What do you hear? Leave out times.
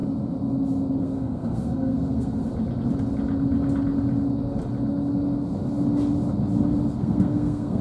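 Nottingham Express Transit tram running along the line: a steady motor hum.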